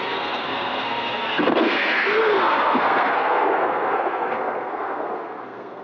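A steady sustained drone is cut about one and a half seconds in by a single revolver shot, whose long echoing tail fades away over the next few seconds.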